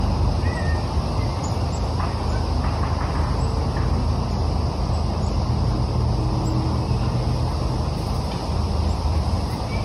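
Outdoor ambience: a steady low rumble, with faint, short, high-pitched chirps scattered irregularly through it and a softer chirp about half a second in.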